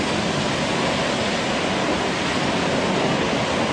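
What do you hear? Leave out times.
Steady roar of a drilling rig blowout: gas and drilling mud jetting uncontrolled from the well through the rig floor.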